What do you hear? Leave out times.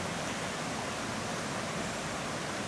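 Steady rush of flowing water from a rocky forest stream.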